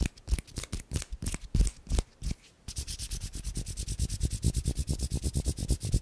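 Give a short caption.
Bare hands rubbing together close to the microphone.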